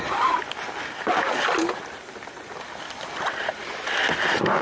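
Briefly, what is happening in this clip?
Water splashing in several short bursts beside an inflatable boat as a hooked fish is played on a spinning rod and reeled in.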